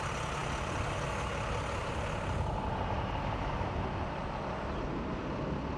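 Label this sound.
truck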